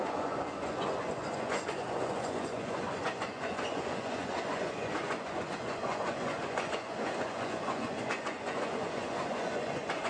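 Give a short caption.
A CSX intermodal freight train's double-stack container well cars rolling past in a steady rush of noise, the wheels clacking over the rail joints throughout.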